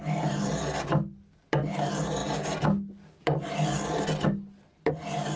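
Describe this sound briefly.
Small brass plane shaving a cello's ebony fingerboard: five long scraping strokes, each starting sharply, as the grooves worn into the fingerboard are planed smooth.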